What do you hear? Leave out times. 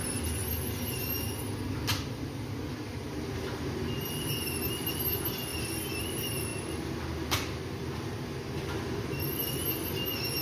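Automated flatbread production line running: a steady low machine rumble.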